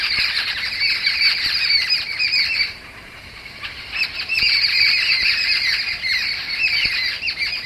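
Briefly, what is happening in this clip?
A flock of jungle babblers giving harsh, chaotic squawking distress calls all together as a continuous chatter.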